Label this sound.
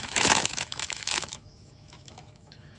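card pack wrapper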